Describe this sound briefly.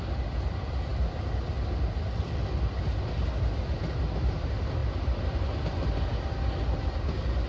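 Norfolk Southern freight train of empty autorack cars rolling past, a steady low rumble of wheels on the rails.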